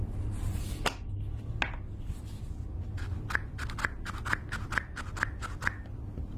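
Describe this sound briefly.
Plastic pump dispenser on a liquid-foundation bottle clicking as it is pressed again and again to squirt out dollops.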